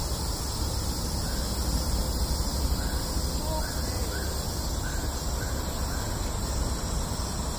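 Steady high-pitched drone of insects in tropical forest. In the middle of it, a bird gives short faint chirps about twice a second. A low rumble runs underneath.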